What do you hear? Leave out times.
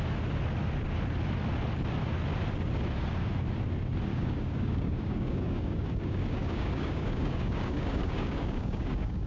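Motorcycle engine running steadily at cruising speed, under heavy wind rush on the microphone.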